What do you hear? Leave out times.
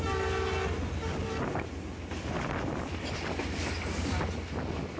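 Diesel locomotive running at speed, heard from its open footplate step: a steady low engine drone under the clatter of wheels over the rails and rushing air.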